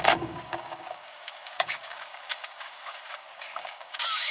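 Clicks and knocks of a DeWalt angle grinder and its disc being handled on a wooden bench. About four seconds in, the angle grinder starts cutting into steel: a loud steady hiss with a wavering whine.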